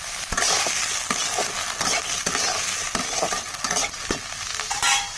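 Sliced radish sticks frying in hot oil in an aluminium kadai, with a steady sizzle. A few sharp clicks of a metal spatula against the pan come through it.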